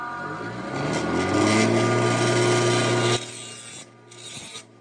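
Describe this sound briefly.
An 8-inch bench grinder switched on and spinning up.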